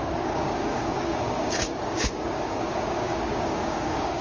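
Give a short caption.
Steady ventilation noise from an indoor shooting range's air-handling system.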